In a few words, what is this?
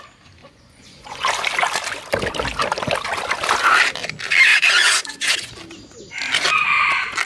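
rooster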